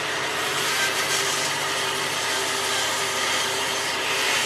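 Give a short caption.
Band saw running and cutting through thick wooden blocks: a steady rasp of the blade in the wood over the hum of the machine.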